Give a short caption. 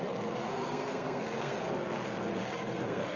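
Several demolition derby cars' engines revving at once, their pitches rising and falling over one another as they rev up and back off, over a steady din.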